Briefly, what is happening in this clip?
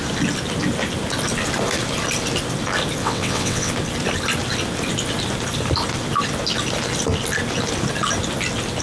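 Water dripping and trickling steadily, with many small irregular plinks and taps.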